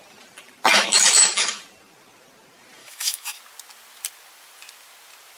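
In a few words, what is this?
wood pieces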